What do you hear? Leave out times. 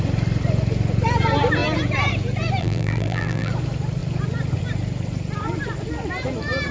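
Women players' voices calling out across a football pitch.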